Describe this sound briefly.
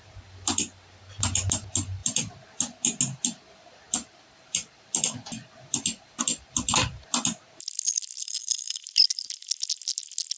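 Keys tapping on a backlit laptop keyboard and mouse buttons clicking, in short irregular runs.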